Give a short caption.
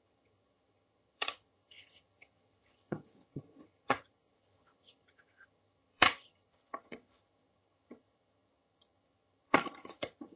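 Small-parts disassembly of a vintage brass Tommy-style lighter.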